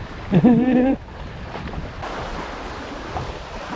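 Choppy lake water sloshing and lapping around the wader, with wind noise on the microphone. About half a second in, a person gives a short voiced exclamation lasting under a second.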